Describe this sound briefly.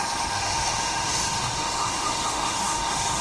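A 1¼-inch end mill cutting a keyway in a metal gearbox shaft under flood coolant, on what is likely the finishing pass to width.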